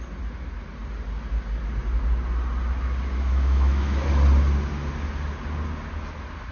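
Low rumble of a passing road vehicle that swells to its loudest about three and a half to four and a half seconds in, then fades.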